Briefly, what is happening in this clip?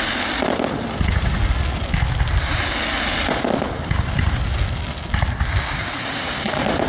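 Aerial fireworks going off in quick succession: sharp bangs and crackling pops over a low rumble, with hissing between volleys.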